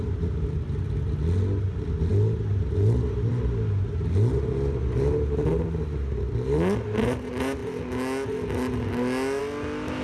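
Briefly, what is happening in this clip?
Historic rally cars leaving a stage start line in turn.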